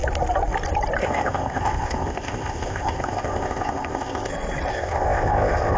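Underwater sound of scuba regulators: divers' exhaled bubbles gurgling and crackling over a steady low rumble of water.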